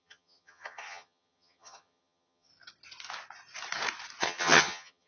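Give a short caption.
Bubble wrap and packing tape on a parcel being cut and torn open, with plastic crinkling.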